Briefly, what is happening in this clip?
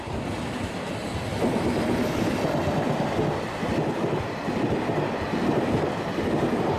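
EF210 electric locomotive and its container wagons passing close by: a loud, steady rumble of steel wheels on rail with a rhythmic clickety-clack.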